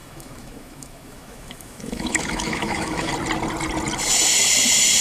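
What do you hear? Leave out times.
A scuba diver breathing through a regulator underwater.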